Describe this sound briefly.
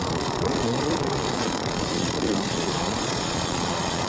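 Steady, even background hiss of the lakeside ambience.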